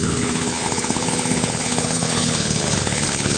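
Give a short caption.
Small two-stroke petrol chainsaw running.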